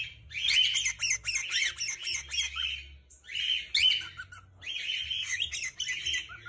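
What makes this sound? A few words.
cockatiel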